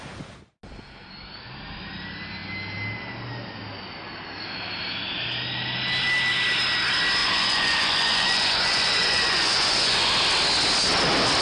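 Boeing 747's jet engines on low final approach: a high engine whine that wavers slightly in pitch and builds steadily louder, staying loud as the jet passes low overhead near the end. It is preceded by a second of wind noise on the microphone that cuts off abruptly.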